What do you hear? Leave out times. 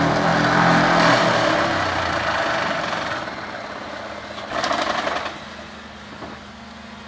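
Excavator-mounted hydraulic vibratory pile hammer running loud and steady over the excavator's engine.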